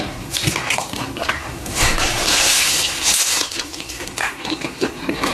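Close-up wet eating sounds: bare fingers squelching through slimy ogbono soup and tearing apart a soup-soaked piece of fish, with many small sticky clicks and smacks and a longer hissing stretch in the middle.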